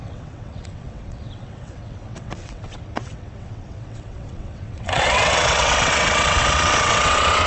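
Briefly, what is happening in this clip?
Reciprocating saw cutting into a tree's roots.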